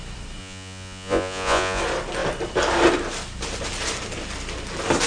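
Tissue paper rustling and crinkling in several short bursts as a hand rummages inside a cardboard box, starting about a second in.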